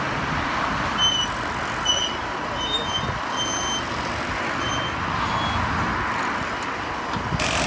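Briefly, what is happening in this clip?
Steady road-traffic noise from vehicles passing on a motorway.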